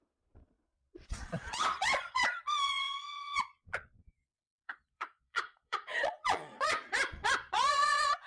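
A man and a woman laughing hard: after about a second of quiet, loud bursts of laughter with a long high-pitched squeal about two and a half seconds in, then short, quick rhythmic laughs through the second half.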